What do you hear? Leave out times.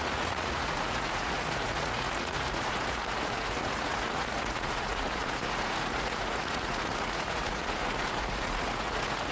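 Steady rain falling on wet, puddled paving tiles.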